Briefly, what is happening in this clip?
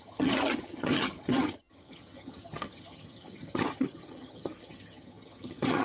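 Water splashing in short, irregular bursts, as in hand work at a basin or sink.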